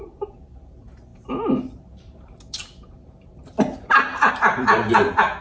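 A person laughing in a quick run of short, evenly spaced bursts starting about three and a half seconds in, after a few soft murmurs and a brief hiss.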